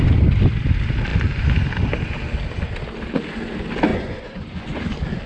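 Mountain bike rolling down a dirt singletrack, with wind rumbling on the microphone and a few sharp clicks and rattles from the bike. The wind rumble eases off about halfway through.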